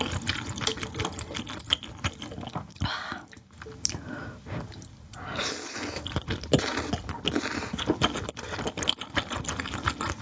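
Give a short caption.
Close-miked slurping and chewing of kalguksu noodles from whelk soup.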